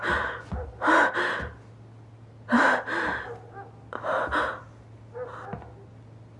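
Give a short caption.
A woman gasping and breathing hard in short, strained bursts, about a dozen of them at uneven intervals, as she struggles with her wrists bound. A low, steady hum sits underneath.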